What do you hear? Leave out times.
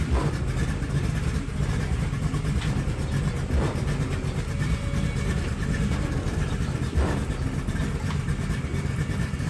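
Buick Regal G-body's engine running steadily at low revs with a deep exhaust as the car backs slowly down off a car-hauler trailer.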